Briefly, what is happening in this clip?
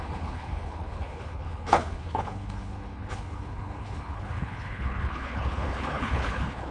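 A steady low engine rumble.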